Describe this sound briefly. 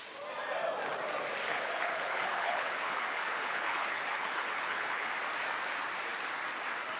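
A homemade 8-foot bullwhip braided from computer cables.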